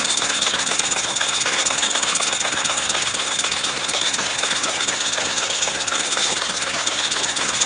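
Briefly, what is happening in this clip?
Antique steam traction engine with a Fearless boiler giving off a steady hiss of steam.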